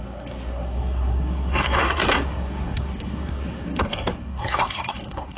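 Water sloshing and splashing as a hand dips into a small tub of water and lifts out a wet toy car, with bursts of splashing about two seconds in and again around four to five seconds in.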